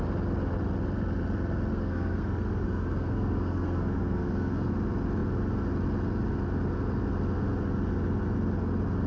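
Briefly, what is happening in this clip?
Robinson R22 helicopter's piston engine and rotors running steadily, a loud constant drone with a strong low hum and no change in pitch.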